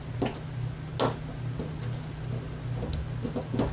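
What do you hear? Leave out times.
Scattered small clicks and taps of hands handling soap dough pieces and tools on a marble countertop.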